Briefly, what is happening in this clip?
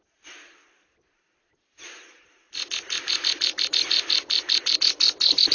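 Nestling songbirds begging: a couple of short high calls.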